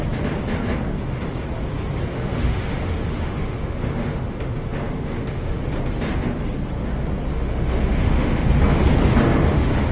Pampa Guanaco, Región de Magallanes y de la Antártica Chilena, Chile - storm log - abandoned short wave transmitter station
Abandoned short wave transmitter station, inside metal shelter, wind W 45km/h.
Aeropuerto Pampa Guanaco is a rural airport near Inútil Bay, serving Camerón in the Timaukel commune.